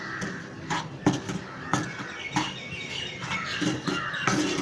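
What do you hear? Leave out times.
A wooden spatula scraping and knocking against a kadai as it stirs a dry rava-and-sugar mix, a string of short scrapes and knocks, with bird calls in the background.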